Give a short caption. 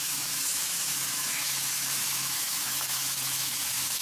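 Beef entrecôte steaks sizzling steadily on a hot steel fire plate (plancha) over a wood fire as they are turned over with tongs. A faint low hum runs underneath.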